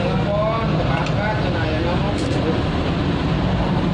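Stick-welding arc crackling as a welding electrode tacks thin steel sheet, over a steady low hum.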